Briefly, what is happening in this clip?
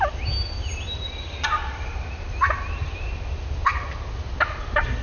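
Wild turkey gobbler gobbling again and again at close range, each gobble a short, loud rattling burst.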